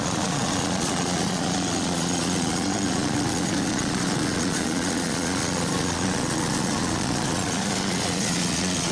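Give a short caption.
Old Craftsman riding lawn mower's engine running steadily with a regular throb as the mower drives over and mulches dry leaves.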